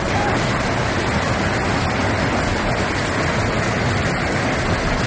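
Heavy hail falling: a loud, steady, dense clatter of countless hailstones striking the ground.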